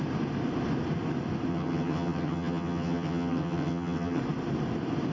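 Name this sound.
airplane cabin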